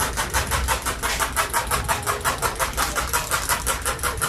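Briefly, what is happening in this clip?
A cloth in a gloved hand rubbed quickly back and forth over a painted surface.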